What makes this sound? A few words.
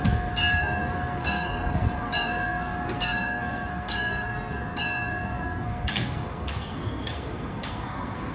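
level crossing bell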